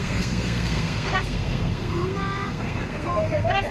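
Street traffic: a low, steady rumble of vehicle engines and tyres, strongest in the first two seconds.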